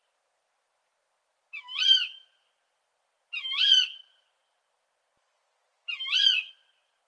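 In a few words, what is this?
tawny owl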